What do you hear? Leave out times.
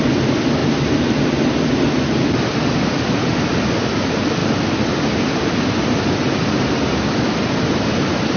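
Large waterfall, swollen by rainy-season rain: a steady, even rush of falling water.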